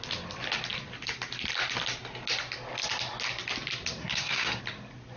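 Aluminium foil wrapper on a roll of chocolates being crinkled and peeled open by hand: a rapid, irregular crackling.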